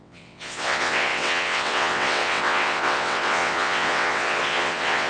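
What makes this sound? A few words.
applause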